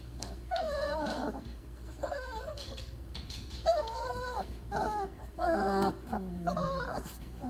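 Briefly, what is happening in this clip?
A litter of four-week-old Weimaraner puppies whimpering and whining, many short, wavering cries overlapping one another.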